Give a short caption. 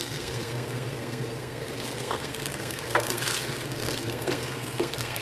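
Banana balls sizzling in a pan of hot sugar glaze while a spatula stirs and turns them, with scattered light knocks of the spatula against the pan.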